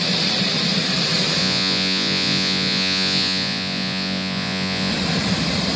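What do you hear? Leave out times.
Twin-turboprop Beechcraft King Air taxiing close by: a loud, steady propeller drone under a high turbine whine.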